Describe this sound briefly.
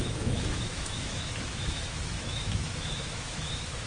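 Steady rain with rolling thunder: low rumbles come and go.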